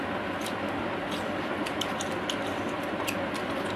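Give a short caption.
Close-up eating sounds: chewing and lip smacks as rice and curry are eaten by hand, heard as many small irregular clicks over a steady background hiss.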